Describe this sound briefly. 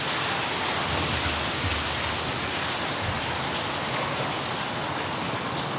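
Water from a wall fountain spilling down a stone wall into a pool, making a steady hiss.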